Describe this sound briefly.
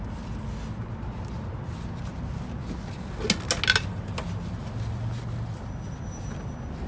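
Metal hand tools and bolts clinking at a golf cart battery terminal as its hardware is worked loose.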